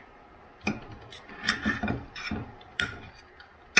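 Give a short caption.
Knife and fork clicking and scraping against a plate while cutting food: scattered single clicks.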